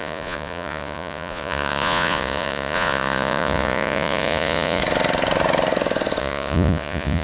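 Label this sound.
boat engine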